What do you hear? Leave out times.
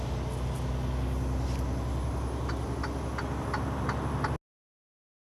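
Semi-truck's engine and road noise at highway speed, heard from inside the cab as a low steady drone that swells and eases.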